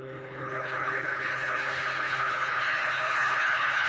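Blues-rock band recording: a held electric guitar chord rings out steadily while a hissing wash swells up under it and stays.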